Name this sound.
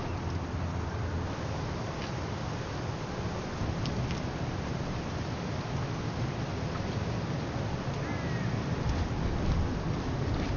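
outdoor ambience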